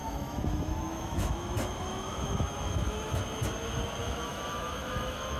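Prague metro train pulling out of the station: its traction motors give a slowly rising whine over a low rumble, with a few sharp clicks.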